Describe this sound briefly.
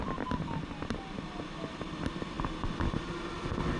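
Airflow rushing over a glider's canopy, with the audio variometer beeping in a pitch that wavers down, up and down again.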